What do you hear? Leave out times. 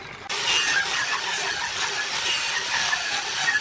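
Electric angle grinder running with an abrasive disc pressed against wood, sanding and shaping the rim of a wooden vase: a steady motor whine under a scratchy grinding noise.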